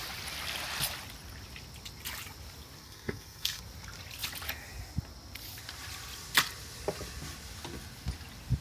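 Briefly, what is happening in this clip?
Footsteps splashing through about an inch of standing water on a flat roof.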